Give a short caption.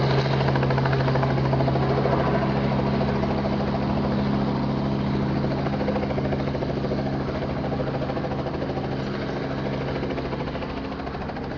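Light helicopter flying low and loud, with a steady low drone and rapid blade chop, slowly fading as it moves off.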